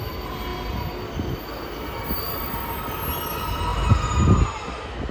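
British Rail Class 150 diesel multiple unit rolling slowly into the platform: a steady diesel rumble with a faint thin squeal above it. The rumble swells about four seconds in.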